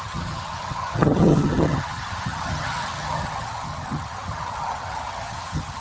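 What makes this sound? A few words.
wind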